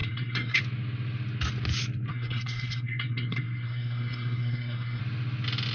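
Cardboard diorama sheets and plastic model-kit parts being handled, with short rustles and clicks, one sharp click just under a second in, and a brief scrape near the end, over a steady low hum.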